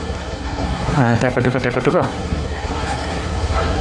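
A person's voice speaking briefly in the middle, over a steady low rumble of outdoor street background.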